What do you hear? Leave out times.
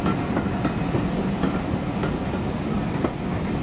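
A steam-hauled train rumbles along the rails past the platform.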